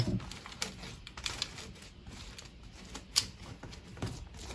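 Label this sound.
spoon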